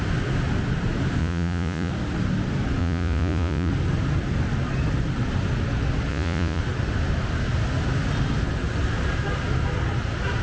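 Steady, low rumble of city street traffic, with voices faintly heard near the end.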